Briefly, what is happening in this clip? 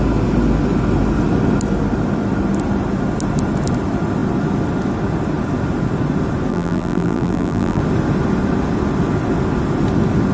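Jet airliner cabin noise in flight: a steady rush of engines and airflow with a low hum, heard from a window seat over the wing.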